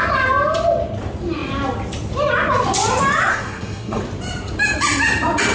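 Several people talking over one another in indistinct conversation, with a few short clicks about five seconds in.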